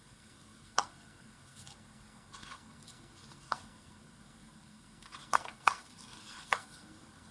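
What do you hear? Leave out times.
Plastic single-serve coffee pods clicking one at a time as they are set down on a table.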